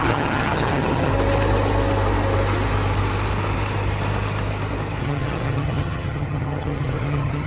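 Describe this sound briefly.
Heavy diesel earthmoving-machine engine running steadily.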